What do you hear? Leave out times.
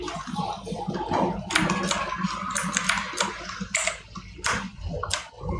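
Computer mouse clicks, irregular and fairly quick, over a rustling of hand and mouse on the desk.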